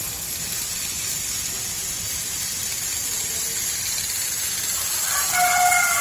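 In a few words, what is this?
rooster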